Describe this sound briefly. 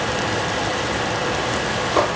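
Food sizzling steadily in hot oil in a pan.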